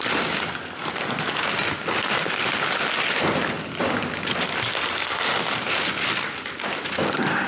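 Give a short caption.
A fabric fishing-rod bag rustling and crinkling unevenly as it is handled and opened, with a few small clicks among the rustles.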